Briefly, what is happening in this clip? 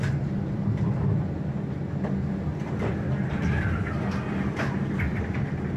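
Frankfurt tram heard from inside the car as it slows to a halt.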